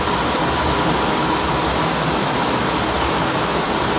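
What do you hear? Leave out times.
Dead silence.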